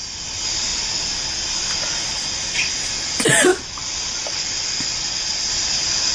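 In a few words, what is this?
cough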